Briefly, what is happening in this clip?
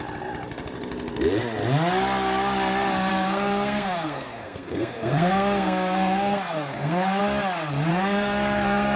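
Chainsaw idling.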